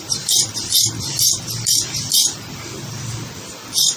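Scissors cutting through a folded strip of plain cloth: a run of about six crisp snips, roughly two a second, that stops about two and a half seconds in.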